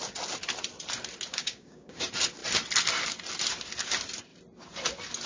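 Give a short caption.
Dense, irregular crackling from a freshly baked puff-pastry Wellington resting on crumpled aluminium foil.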